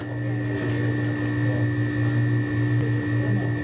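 Emery Thompson 12NW 12-quart batch freezer running while a batch of ice cream freezes: a steady low hum with a thin high whine over it.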